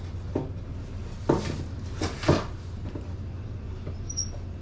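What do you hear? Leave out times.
Wooden platform pieces being handled: scattered knocks and light clatter over a steady low hum.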